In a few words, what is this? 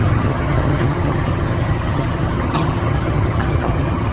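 heavy machinery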